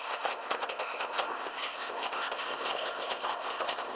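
Miniature railway train in motion: the carriage wheels clatter over the track in rapid, irregular clicks above a steady running noise, heard from aboard the carriage.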